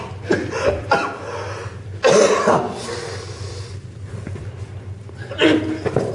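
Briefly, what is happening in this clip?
Men's pained grunts, groans and coughs, in short repeated bursts, over thumps and scuffling from a staged fistfight.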